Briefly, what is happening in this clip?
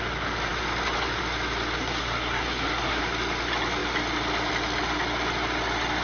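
Crawler paddy tractor's diesel engine running steadily under load while plowing a flooded rice field, a continuous low rumble with a constant hum.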